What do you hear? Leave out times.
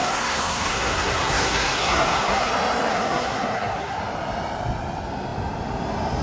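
Radio-controlled model airplane flying repeated close passes.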